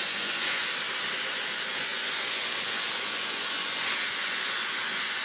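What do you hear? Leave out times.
Ivatt Class 4MT 2-6-0 steam locomotive No. 43106 blowing steam from its open cylinder drain cocks.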